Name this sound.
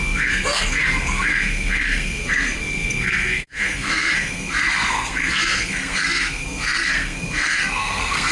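bird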